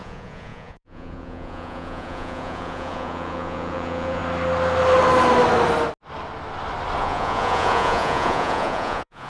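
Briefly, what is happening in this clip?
Diesel semitrailer trucks driving past one after another on a highway. Each one is a steady engine drone that swells into a loud rush of engine and tyre noise as it passes. The loudest is a cab-over prime mover hauling a curtainsider trailer, whose engine pitch drops as it goes by.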